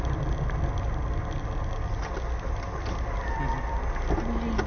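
Steady low rumble of engine and road noise inside a moving car, recorded by a dashcam microphone, with a couple of faint clicks.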